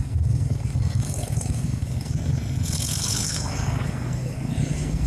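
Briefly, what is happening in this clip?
Motorcycle riding along.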